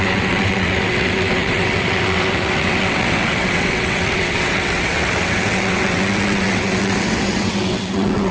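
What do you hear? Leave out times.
Diesel train engine idling steadily.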